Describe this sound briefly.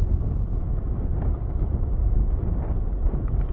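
Wind rumbling and buffeting on the microphone of a bike-mounted camera while riding at speed, a steady low noise that swells a few times.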